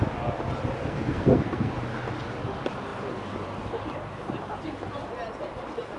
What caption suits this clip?
Soundscapes > Urban
City Walk
Old recording, made probably with phone, during one of my 2015's walks around Gdynia.
cars, city, people, street, traffic, walk